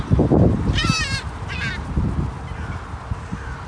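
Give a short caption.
Gulls calling in a flock.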